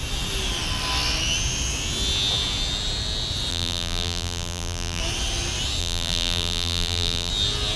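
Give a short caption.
Small electric motor and propeller of a micro RC plane, with the motor and prop taken from a Hobbyzone Champ, whining in flight. The pitch rises and falls again and again as it flies.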